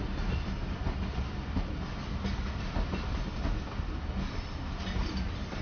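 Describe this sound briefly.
A Pakistan Railways passenger train's coaches rolling past with a steady rumble. Their wheels clatter over the rail joints in irregular clicks.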